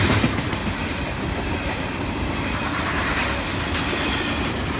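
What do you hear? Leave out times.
Freight train cars rolling past: a steady rumble with the repeated clickety-clack of wheels over the rail joints.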